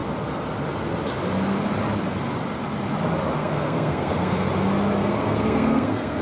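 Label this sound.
concrete pump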